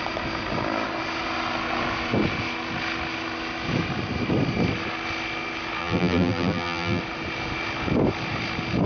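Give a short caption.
Tazer 800 radio-controlled helicopter in flight: a steady whine from its rotors and drive.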